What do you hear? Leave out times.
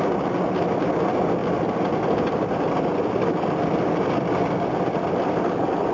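Automatic car wash heard from inside the car.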